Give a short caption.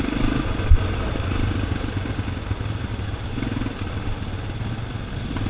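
Quad bike (ATV) engine running while riding a dirt trail, its revs rising and falling, with the machine rattling over the ground.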